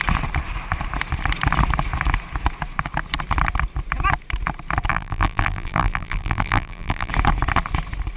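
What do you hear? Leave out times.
A horse pulling a driving carriage over grass and dirt: a continuous clatter of hooves, wheels and harness fittings over a steady low rumble.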